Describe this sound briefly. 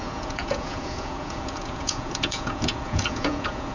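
Irregular sharp clicks and knocks of a circuit board being worked loose in an LCD monitor's sheet-metal frame, where it is stuck. A few loud knocks stand out among many softer ticks.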